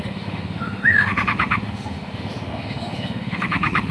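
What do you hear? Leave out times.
Small birds chirping.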